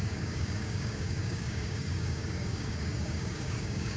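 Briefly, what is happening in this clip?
Steady cabin rumble of a Boeing 787 Dreamliner in flight, engine and airflow noise heard from a seat over the wing.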